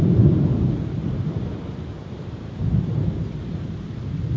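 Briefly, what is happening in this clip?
Thunder rumbling over steady rain.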